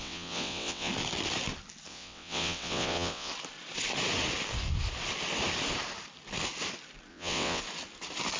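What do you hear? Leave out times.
A few short whistling notes.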